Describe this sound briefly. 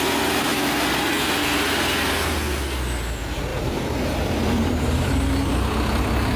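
Diesel truck engine running as a light truck passes close by.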